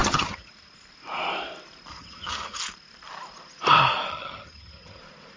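A person breathing hard in short, breathy huffs about a second apart, the loudest about four seconds in, while fighting a hooked bass.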